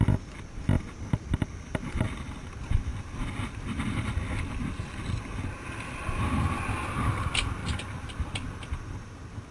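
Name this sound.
motorcycle engine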